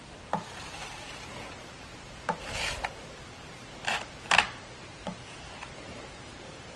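Metal palette knife scraping acrylic paint across a canvas in a few short strokes, with light taps of the knife in between. The two loudest scrapes come close together a little past the middle.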